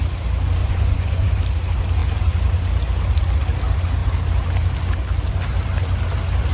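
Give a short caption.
Steady rushing of rain-swollen floodwater and falling rain, with a heavy low rumble underneath.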